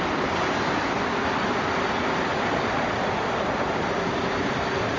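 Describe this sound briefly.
Steady traffic noise on a busy multi-lane city street.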